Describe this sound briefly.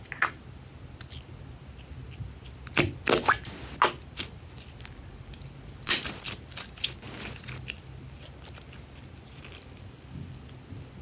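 Glossy slime being squeezed out of a small plastic capsule by hand.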